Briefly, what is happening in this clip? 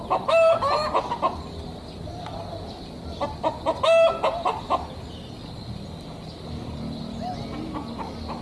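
Chicken cackling 'petok-petok'.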